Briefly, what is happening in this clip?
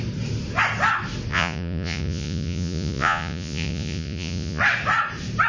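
Dogs barking in short, quick bursts, dozens of barks, while they play-fight. A steady low hum runs underneath.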